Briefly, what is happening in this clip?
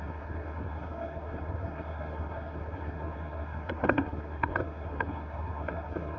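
Golf cart driving at a steady slow speed, a continuous low hum with a faint whine above it, heard from on board.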